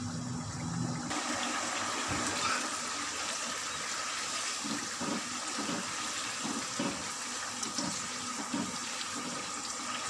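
Beef qeema with capsicum sizzling and bubbling in a pan over a high flame as its liquid cooks off; the sizzle strengthens about half a second in. From about four and a half seconds in, a series of short soft knocks comes from a spoon stirring the mince.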